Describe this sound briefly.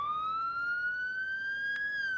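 Fire truck siren on a slow wail.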